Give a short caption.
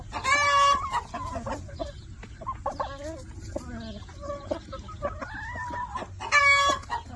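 Several chickens clucking while they feed.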